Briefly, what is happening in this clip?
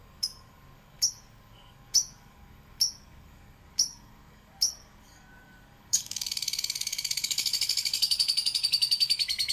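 Lovebird, a blue masked lovebird, calling.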